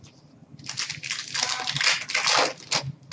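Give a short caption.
Trading-card pack wrapper being torn open and crinkled by hand.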